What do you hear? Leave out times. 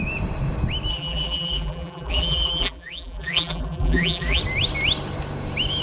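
Handler's stockdog whistle commands to a working border collie: runs of two to four quick rising whistles alternating with short held flat whistles.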